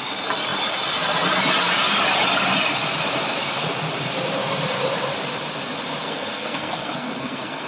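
Model trains running on the layout: the steady whirr of small electric motors and wheels rolling over the rails, growing louder about a second in and easing back after a couple of seconds.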